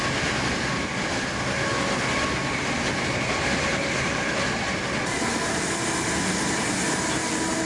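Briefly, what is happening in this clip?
Inside a moving passenger train: the steady running noise of the carriage on the rails, with faint steady whining tones over it.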